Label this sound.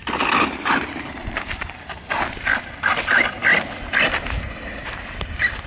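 RC car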